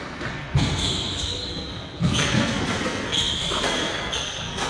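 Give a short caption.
A squash rally.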